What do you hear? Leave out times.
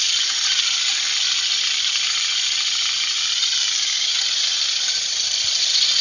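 Pellenc battery-powered olive harvesters, their vibrating combs on long poles beating through the olive branches: a steady, high, hissing rattle of combs and leaves.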